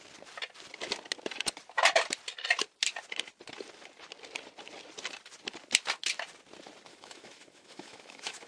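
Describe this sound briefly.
Insulated electrical wires being bent and routed by hand inside a plastic distribution board: irregular rustling and crinkling with scattered sharp clicks and taps.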